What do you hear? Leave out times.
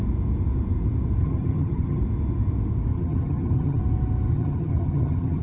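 Cabin noise of a Boeing 737 MAX 9 on final approach: a steady low rumble of airflow and its CFM LEAP-1B turbofan engines, with a faint steady whine above it.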